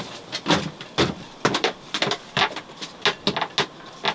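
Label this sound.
knocks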